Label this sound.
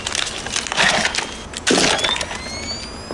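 rustling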